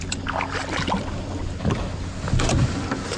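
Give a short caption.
A boat's motor running steadily with a low hum, with scattered short knocks and rustles on top.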